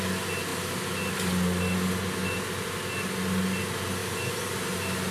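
Diesel engines of rice combine harvesters running steadily, the engine note swelling briefly twice. A short high beep repeats about every two-thirds of a second throughout, from a machine's warning beeper.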